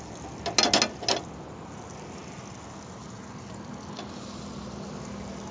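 Butter sizzling on a hot flat tawa griddle as halves of wheat flatbread are laid and pressed into it, with a few sharp clicks of metal tongs against the pan in the first second and a half.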